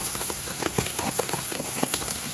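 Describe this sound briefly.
Vegetables frying in butter in a pan over a wood campfire: a steady, dense sizzle, with the fire crackling beneath.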